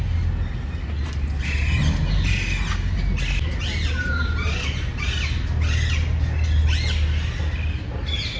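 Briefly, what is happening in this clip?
Birds calling.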